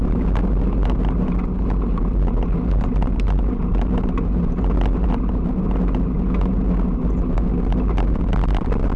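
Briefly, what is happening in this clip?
Bicycle rolling over a bumpy dirt track, picked up by an action camera mounted beside the front wheel: a loud, steady rumble of tyre and mount vibration with many small knocks from bumps.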